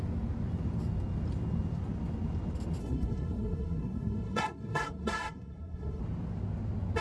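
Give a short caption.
Engine and road noise of a Volvo multi-axle coach at highway speed, heard from inside the cab, with the horn sounding.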